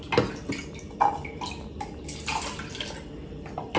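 Tap water splashing and trickling as a measuring cup is dipped into a bowl of water and poured into plastic cups, in a few short, faint splashes.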